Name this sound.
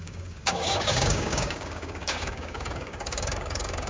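tractor engine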